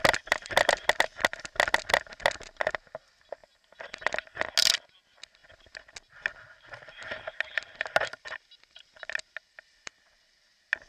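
Tall grass brushing, scraping and crackling against the camera microphone as it skims low through a meadow during a paraglider landing. The grass comes in dense, loud runs of rustling, with a sharp scrape about four and a half seconds in and a few last scattered crackles.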